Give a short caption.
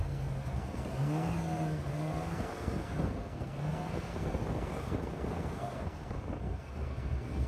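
Arctic Cat snowmobile engine running under way, its pitch rising and falling as the throttle is worked.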